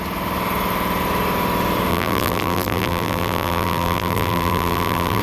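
Steady mechanical hum of a running machine, even throughout, with a few light clicks and taps of metal parts being handled.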